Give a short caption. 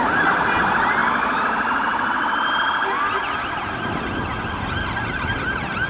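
Heavy vehicle engine running.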